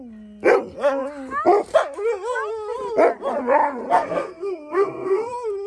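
Alaskan Malamutes 'talking': drawn-out, wavering woo-woo calls that slide up and down in pitch, at times two voices overlapping, broken by several short loud barks.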